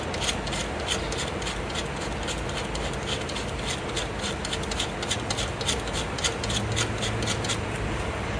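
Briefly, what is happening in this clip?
Blade tip of a folding multi-tool scratching lettering into the black finish of a javelin shaft.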